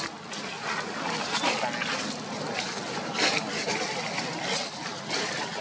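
Dry fallen leaves rustling and crackling as a newborn macaque tumbles and thrashes on them: a steady rustle with several sharper crackles.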